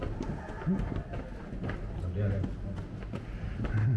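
Background voices of people talking in a stone stairwell and arcade, with faint footsteps on the stone steps.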